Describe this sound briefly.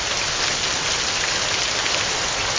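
Steady rain falling: a constant hiss with many small drop taps, the same all the way through.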